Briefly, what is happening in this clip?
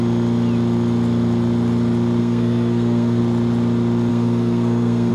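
Light propeller aircraft engine droning steadily at a constant cruise setting.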